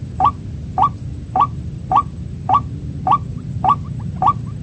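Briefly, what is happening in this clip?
White-breasted waterhen (ruak-ruak) calling.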